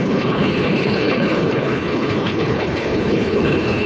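Steady industrial drone from a film soundtrack: a dense low rumble with faint, thin high tones held above it.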